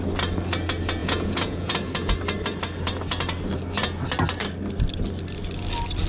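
Light metallic clicking and rattling as fishing tackle is handled in a boat, irregular taps with a short cluster about halfway through, over a steady low hum.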